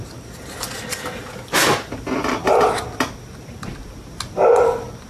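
Rounded hobby-knife blade scraping a plastic model-kit part in a few short strokes, cleaning out ejector-pin marks; one sharper, louder scrape comes about one and a half seconds in.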